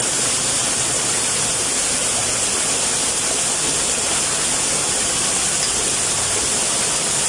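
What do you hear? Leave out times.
Small waterfall: two thin streams falling over a rock wall and splashing into a shallow pool, a steady, even hiss of running water.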